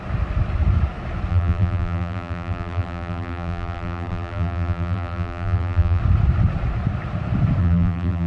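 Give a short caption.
Wind buffeting the microphone in irregular gusts of low rumble, over a steady background hum.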